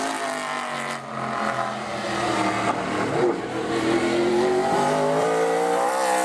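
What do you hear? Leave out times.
V8 engine of the No. 02 2010 Ford Fusion NASCAR Canadian Tire Series stock car running hot laps on an oval. The engine pitch climbs and falls over and over as the car accelerates down the straights and lifts into the turns.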